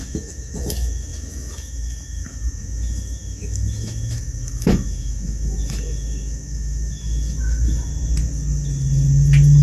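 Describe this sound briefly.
Small metal clicks and taps of locking pliers and a pick worked on a small-engine carburetor, trying to free its stuck needle valve.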